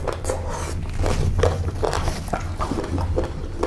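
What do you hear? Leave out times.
A person chewing and biting food close to the microphone, with many short, irregular crunches.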